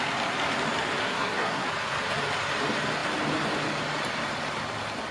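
00 gauge model trains running on the layout's track: a steady rushing rattle of wheels on rail with a faint low hum under it, which cuts off suddenly near the end.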